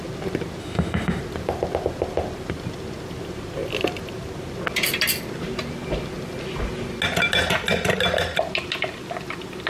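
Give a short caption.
Kitchen clatter while mixing a batter.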